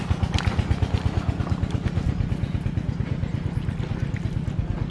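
A small engine running steadily with a fast, even beat of about ten pulses a second.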